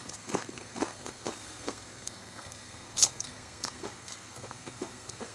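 Crunchy tortilla chips being chewed close to the microphone: irregular sharp crackles, about two or three a second, with a louder crunch about three seconds in.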